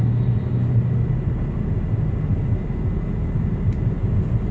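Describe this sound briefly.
Truck engine and road noise heard from inside the cab while driving slowly: a steady low rumble.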